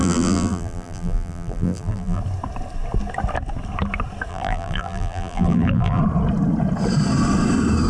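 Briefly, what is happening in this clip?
Scuba diver breathing underwater through a regulator.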